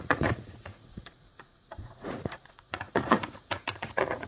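Irregular clicks and knocks of small plastic toy figures being handled and set down on a plastic playset and a wooden table top, in a few short clusters.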